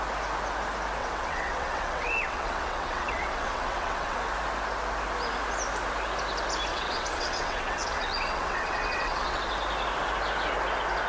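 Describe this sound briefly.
Scattered bird chirps over a steady outdoor rumble.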